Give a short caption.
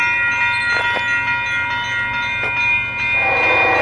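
Canadian Pacific GE ES44AC diesel locomotive's air horn sounding for a level crossing: two long blasts.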